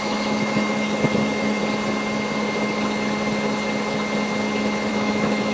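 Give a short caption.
Electric stand mixer running steadily at speed, whipping egg whites and sugar into a stiff meringue for macarons. A constant motor hum with a thin high whine over it.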